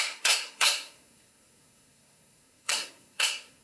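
Sharp, hard knocks of something striking an iPhone during a display-breaking test. Three come about a third of a second apart, then a pause, then two more near the end, each with a short ringing decay.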